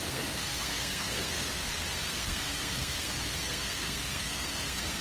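Food frying in a pan, a steady sizzle.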